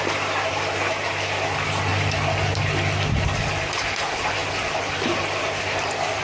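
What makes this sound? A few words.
water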